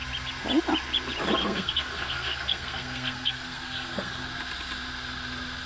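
A group of ducklings peeping continuously: short, high peeps at about four a second, overlapping one another.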